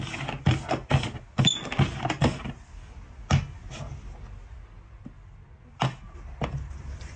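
Quick clacks and knocks of cups on a board, then a single sharp tap about three and a half seconds in as a dog's paw strikes one cup, and another a couple of seconds later.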